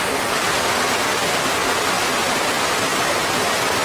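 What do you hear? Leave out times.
Steady rush of water from a waterfall and mountain stream, an even, unbroken noise throughout.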